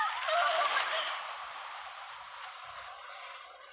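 A rushing, wind-like whoosh that swells to its peak about a second in and then slowly fades away, with a few short high-pitched cries at the very start.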